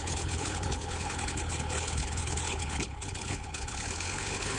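Ford Model A's four-cylinder flathead engine idling steadily.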